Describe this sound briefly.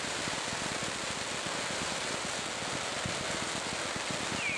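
Fireworks crackling: a dense, continuous stream of rapid small pops from crackling stars and spark fountains.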